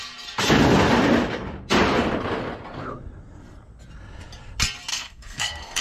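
Scrap metal tossed into a trailer bed: two loud metallic clatters in the first three seconds, then a few sharp clinks of metal on metal near the end.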